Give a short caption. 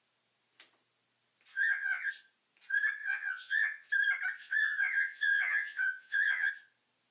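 Male cockatiel singing: one short call.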